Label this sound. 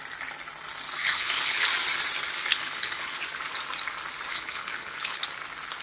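frying fish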